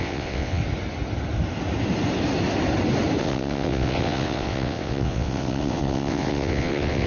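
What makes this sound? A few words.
ocean waves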